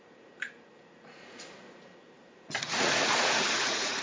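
A small click, then a loud rush of breath through a sub-ohm vape setup, a 0.5 ohm single coil, starting nearly three seconds in and lasting about two seconds: a hit on the vape.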